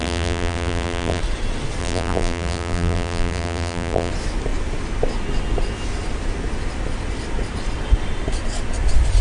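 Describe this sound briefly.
Handwriting: a pen or marker scratching across the writing surface, with small taps between strokes.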